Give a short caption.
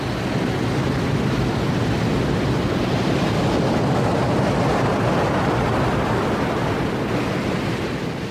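Ocean surf breaking on a beach, the rush of water swelling and easing in slow waves.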